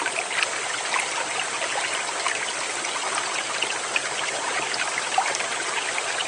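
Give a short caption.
Small stream flowing over rocks in a little cascade into a shallow pool: a steady rush of water with many small splashes and bubbling.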